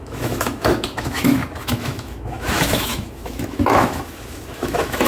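A cardboard box is opened by hand: the flaps scrape and are pulled back, and the plastic-wrapped jar of a small juicer is lifted out. There are several sharp knocks, the loudest a little over three and a half seconds in, with rustling handling noise between them.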